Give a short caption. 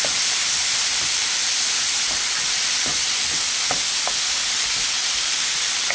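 Diced zucchini, tomatoes, green onions and cilantro sizzling in hot oil in a frying pan, just added.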